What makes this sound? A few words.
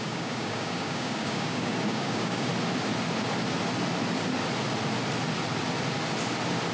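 air conditioning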